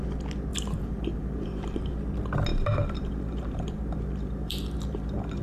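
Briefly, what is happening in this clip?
Close-up chewing and crunching of a chocolate chip cookie, with scattered sharp clicks of cutlery against a dish.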